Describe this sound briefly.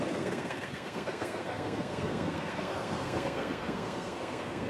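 Norfolk Southern intermodal freight train rolling past, with the steady rumble and clatter of steel wheels on the rails as trailer flatcars and double-stack container cars go by.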